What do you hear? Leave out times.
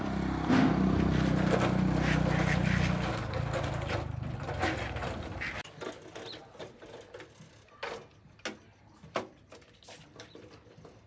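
A machine with a motor running steadily.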